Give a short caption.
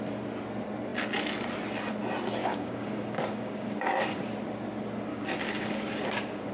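Chef's knife slicing through fresh pineapple and knocking on a wooden cutting board: scattered single strokes and a few longer cuts through the fruit and its fibrous core. A steady low hum runs underneath.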